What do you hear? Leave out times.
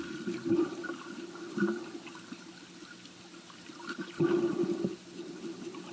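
Underwater recording through a submerged camera.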